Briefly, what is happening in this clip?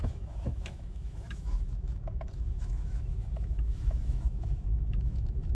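A Maruti Suzuki Swift petrol car running at low speed, heard inside the cabin as a steady low rumble of engine and road noise, with scattered light clicks and knocks.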